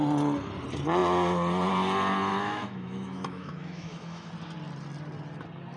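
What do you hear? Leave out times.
Rallycross car engines at high revs as the cars race past on a dirt track.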